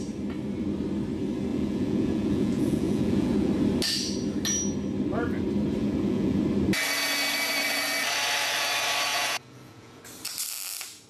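Shop forge running with a steady low roar, with a few hammer blows on hot steel. About six and a half seconds in it gives way to a MIG welder crackling for about two and a half seconds, then one short tack weld about a second later, welding a forged hook onto a steel tube.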